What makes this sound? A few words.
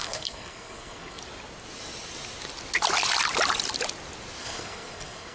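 water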